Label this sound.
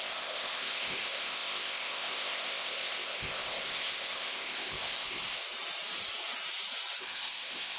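steam locomotive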